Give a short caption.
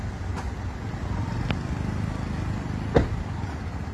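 Steady low rumble of a vehicle engine running, with a few short sharp clicks or knocks.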